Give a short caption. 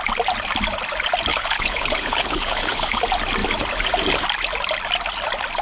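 Shallow stream of water trickling over rocks, a steady run of water.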